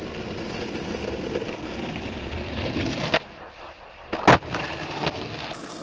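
Skateboard wheels rolling on rough asphalt, then a sharp pop of the tail about three seconds in. A quieter moment while the board is in the air is followed by a loud clack as the skater lands, and the wheels roll on.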